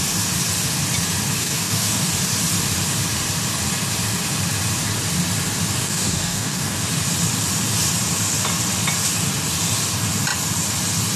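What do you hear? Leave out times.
Thin slices of beef bacon sizzling steadily in hot oil in a frying pan, with a few light taps of chopsticks as they are turned. A steady low hum runs underneath.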